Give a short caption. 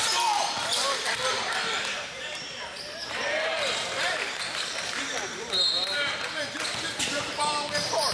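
Basketball game in a large gym: a continuous mix of spectators' and players' voices echoing in the hall, with a basketball being dribbled on a hardwood court and a few short high squeaks.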